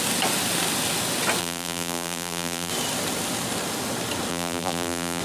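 Rack of pork ribs sizzling on a hot grill grate just after being turned over: a steady hiss with a few sharp pops of fat.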